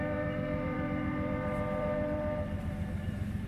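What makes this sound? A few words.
train horn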